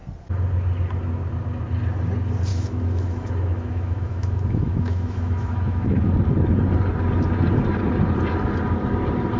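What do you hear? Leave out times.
Freight train rolling past with a pair of mid-train BNSF diesel locomotives working.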